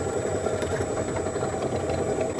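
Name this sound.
drill press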